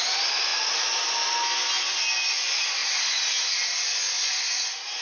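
DeWalt sliding compound miter saw starting suddenly and cutting through a wooden board with a steady whine, then spinning down near the end as the trigger is let go. The owner reckons the blade is pretty much shot.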